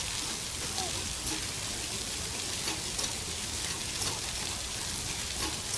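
Outdoor fountain water splashing and trickling over stone basins onto wet paving: a steady hiss with a fine patter of drops.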